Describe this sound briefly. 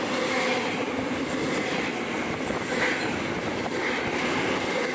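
Container freight train rolling past at close range: a steady, loud noise of steel wheels on the rails, broken by irregular clanks and knocks, with steady high tones running through it.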